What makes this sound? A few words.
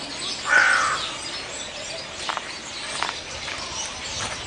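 crow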